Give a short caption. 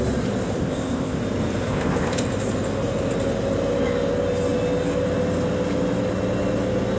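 City bus driving along, heard from inside the cabin: a steady engine hum and road noise.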